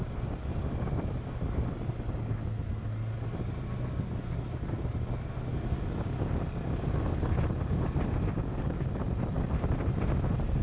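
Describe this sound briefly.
Polaris 570's single-cylinder engine running steadily under way on a trail, with wind buffeting the microphone.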